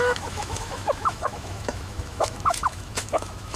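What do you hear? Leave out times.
Young gamefowl, mostly asil chickens, clucking in short scattered calls.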